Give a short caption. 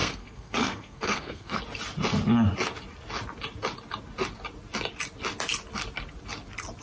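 Close-up crunching and chewing of crisp homemade Cajun chips.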